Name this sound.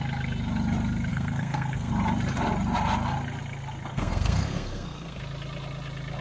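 tractor engine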